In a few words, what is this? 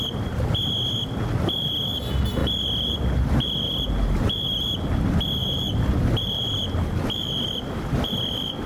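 whistle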